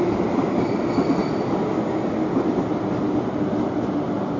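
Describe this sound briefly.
EF81 electric locomotive with its train at a station platform.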